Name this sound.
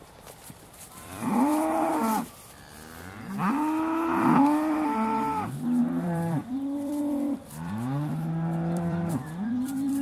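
cow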